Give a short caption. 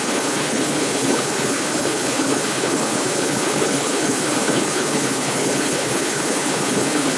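Industrial machine running steadily: an even mechanical hum with a constant hiss, unchanging throughout.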